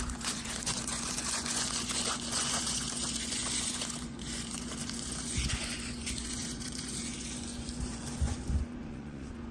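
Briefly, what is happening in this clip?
Plastic shrink-wrap being torn and peeled off a Blu-ray case.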